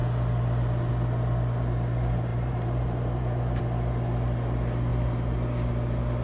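Kodak Carousel 4600 slide projector running with its lamp on, its cooling fan and motor making a steady hum.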